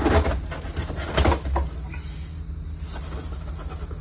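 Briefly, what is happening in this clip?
Scissors cutting open packing tape along the seam of a cardboard box.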